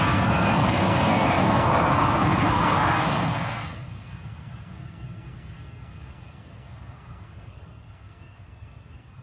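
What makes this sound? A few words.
jet engine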